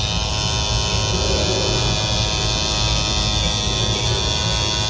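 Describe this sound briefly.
Tattoo machine buzzing steadily while needling ink into skin, a constant electric buzz that shifts slightly in tone a couple of times.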